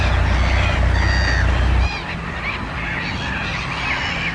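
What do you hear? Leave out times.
A flock of waterbirds calling continuously, many overlapping calls at once.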